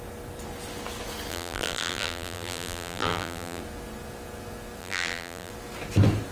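Hand-handling noises from a pontoon float being test-fitted against the side of an RC truck. There are a few light clicks and taps about one and a half seconds in, a soft scrape, then a louder knock about five and a half seconds in.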